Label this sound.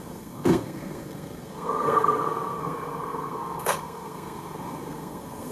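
clicks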